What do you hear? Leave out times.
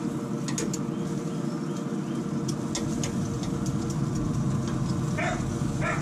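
Metal tongs clicking against the pellet grill's cast grates as chicken halves are turned, over a steady mechanical hum.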